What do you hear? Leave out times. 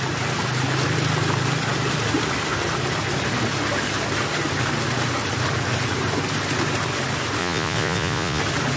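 Steady sound of running water trickling and pouring, with a low steady hum beneath it.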